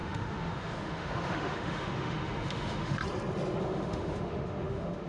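Wind buffeting the microphone: a steady low rumble, with a few faint clicks about two and a half seconds in.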